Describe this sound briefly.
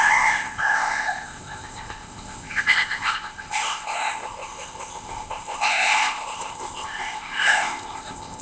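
Live country chicken squawking and clucking in repeated loud bursts while held upside down by its legs.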